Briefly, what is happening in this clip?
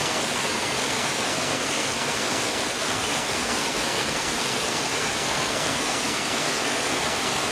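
Small woodland waterfall pouring over rocks into a pool: a steady, unbroken rush of falling water.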